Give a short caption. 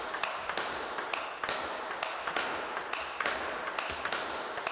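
Table tennis ball in a continuous fast topspin rally against a rebound board: a quick, steady run of sharp clicks as the ball hits the bat, the table and the board.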